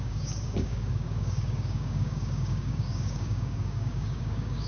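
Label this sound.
ambience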